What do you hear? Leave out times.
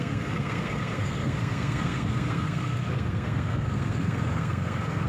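Steady wind and road noise while riding a bicycle on a city street, with motor traffic such as motorcycles in the mix.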